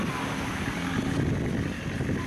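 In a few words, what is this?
engine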